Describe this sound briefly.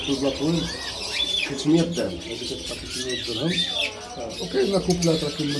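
Caged songbirds and parakeets chirping and calling, many short rising-and-falling chirps overlapping, with people talking in the background.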